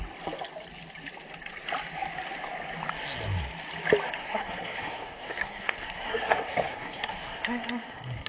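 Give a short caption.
Water sloshing and gurgling around a camera held at and just under the sea surface, with splashes and scattered sharp clicks as it moves.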